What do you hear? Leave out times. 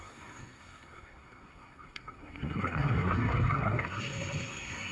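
Scuba diver breathing through a regulator underwater.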